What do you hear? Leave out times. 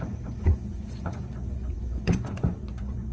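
Metal kitchen tongs clicking and knocking against a colander while lifting braised beef ribs out of cooked vegetables: a handful of light, scattered clicks over a steady low hum.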